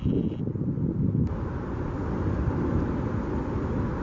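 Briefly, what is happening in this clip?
Wind buffeting the microphone.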